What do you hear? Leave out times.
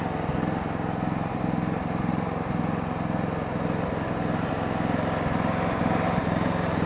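Castelgarden lawn tractor's small engine running steadily at an even speed.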